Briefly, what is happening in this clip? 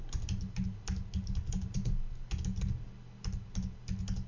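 Typing on a computer keyboard.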